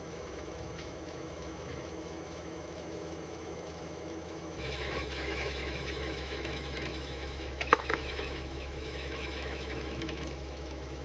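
Metal lathe running with a steady hum while it turns a bronze bar. About four and a half seconds in, a hand-held tool is pressed against the spinning bronze, adding a rough scraping hiss and a deeper rumble, with two sharp clicks partway through. Near the end the sound drops abruptly.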